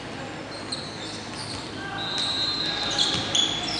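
Basketball game in a large gym: sneakers squeak on the court in several short, high chirps from about two seconds in, over a steady din of the hall, with a ball bouncing.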